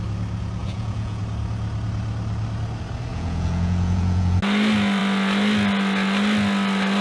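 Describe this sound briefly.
Opel car engine revving hard with the bonnet open.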